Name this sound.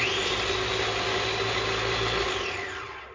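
food processor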